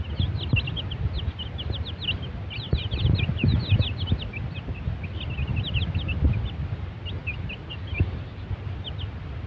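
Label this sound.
chick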